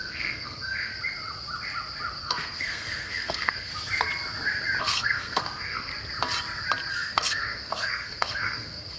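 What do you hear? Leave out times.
Forest ambience: birds calling over and over with short repeated chirping notes, over a steady high-pitched insect drone.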